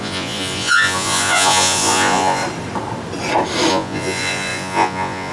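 Rubber balloon being blown up by mouth: a few breathy puffs of air pushed into it, with rubber rubbing under the fingers.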